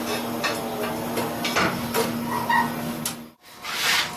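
Irregular knocks and clacks of hand tools and a metal bar being handled at a tiled counter, over a steady low hum. The sound drops out for a moment near the end.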